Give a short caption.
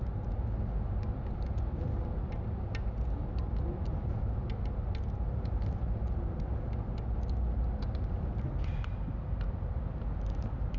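Steady low rumble of workshop background noise, with scattered light clicks and taps from hand tools and fasteners being worked on the robot's metal housing.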